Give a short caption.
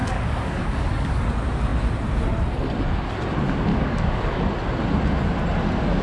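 Busy city street: road traffic running steadily.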